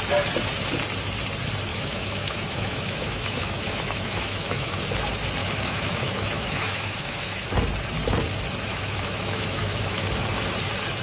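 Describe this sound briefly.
Meat and chilli paste sizzling steadily in hot oil in a wok while being stirred with a wooden spatula.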